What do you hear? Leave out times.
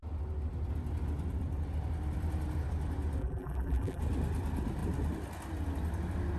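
Heavy diesel engine of a crawler bulldozer running steadily while it pushes soil.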